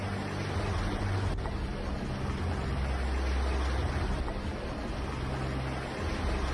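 Heavy rain mixed with hail pouring down onto a stone-paved street, with runoff water: a steady, even hiss.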